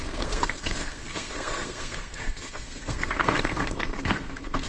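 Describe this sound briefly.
Mountain bike rolling fast over a leaf-covered rocky trail: tyres crunching through dry leaves, with a dense clatter of knocks and rattles from the bike over roots and rocks.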